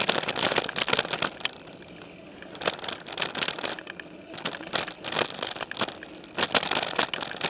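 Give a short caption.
Specialized Stumpjumper mountain bike ridden over a leaf-strewn dirt trail, heard from a camera mounted on its frame: tyres crunching over leaves, gravel and roots, with constant rattling and clatter of the bike jolting over bumps.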